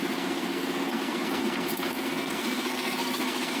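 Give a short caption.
Tata Hitachi mini excavator's diesel engine running steadily under working load as the machine climbs onto and settles on a truck bed.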